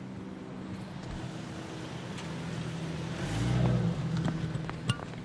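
Street traffic: a car's engine hum swells as a vehicle passes, loudest about three and a half seconds in. A few sharp taps follow near the end.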